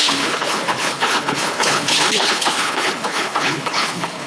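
Aluminum sheet being rolled back and forth through an English wheel, planishing a lump out flat, with irregular light ticks and clicks from the sheet and wheels.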